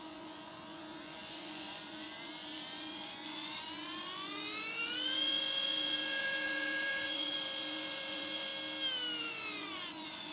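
Small brushed DC motor spinning on a variable bench power supply, its whine rising in pitch as the voltage is turned up to about 20 volts, holding steady for a few seconds, then falling as the voltage is turned back down. Under it runs the steady hum of the supply's cooling fans.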